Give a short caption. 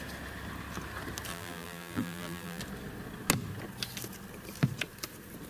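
Cowl panel of a Mercedes W211 being pried up along the windscreen base, its fastening clips snapping out one after another.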